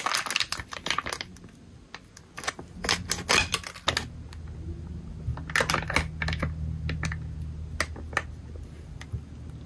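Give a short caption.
Toy packaging being handled and opened by hand: several bursts of rapid rustles and clicks, with short quiet gaps between them.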